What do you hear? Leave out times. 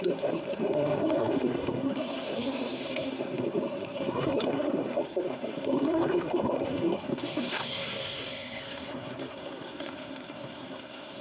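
Scuba regulator breathing heard underwater.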